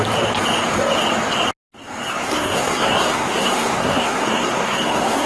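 An insect chirping steadily in short pulses, about two a second. The sound cuts out completely for a moment about one and a half seconds in, then the chirping carries on.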